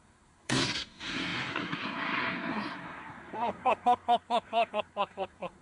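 A single shot from a Sig Sauer Cross bolt-action rifle in 6.5 Creedmoor about half a second in, its report rolling back through the canyon and fading over about two seconds. From a little past halfway, a person laughs in quick repeated bursts.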